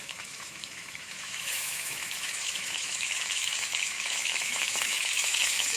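Butter sizzling as a pat of it melts in a hot wok over browned chicken drippings, the sizzle swelling about two seconds in as the butter goes into the pan.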